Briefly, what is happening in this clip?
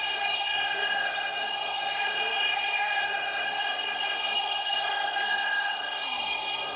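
Surface grinder running with a steady high-pitched whine of several tones together, its wheel grinding the hardened steel point of a lathe live center to regrind the chewed-up tip to 60 degrees.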